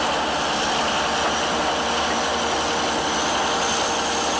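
Komatsu D375A crawler bulldozer's six-cylinder diesel engine running steadily under load as the blade pushes soil.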